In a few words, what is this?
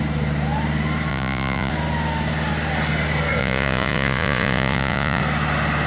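tractor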